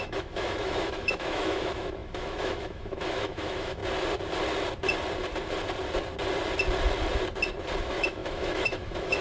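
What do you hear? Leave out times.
Ghost-hunting phone app playing radio-like static through the phone's speaker: a steady crackling hiss full of clicks.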